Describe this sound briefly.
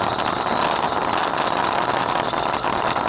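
A 16 mm scale garden-railway train on 32 mm gauge track, running along with a steady busy clatter of wheels over the rails.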